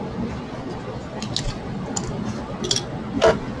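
A few light clicks and taps of small craft tools handled on a tabletop, ending in one sharper click shortly before the end.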